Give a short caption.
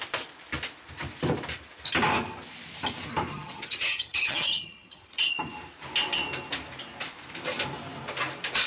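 Steel acrow props, an aluminium stepladder and wooden planks being handled and taken down: an irregular string of clanks and knocks.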